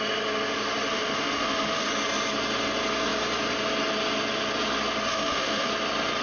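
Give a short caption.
Lapidary cabbing machine running, its wet grinding wheels spinning with a steady motor whine while a turquoise nugget is held against a wheel and ground.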